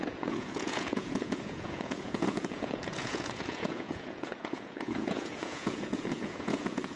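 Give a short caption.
Many fireworks going off at once: a continuous, dense barrage of overlapping firecracker bangs, crackles and rocket bursts with no pause.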